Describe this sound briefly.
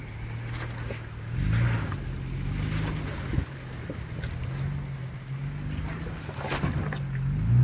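Toyota FJ Cruiser's V6 engine running at low revs while crawling over rocks and through a shallow creek, the revs rising and falling a few times with the throttle.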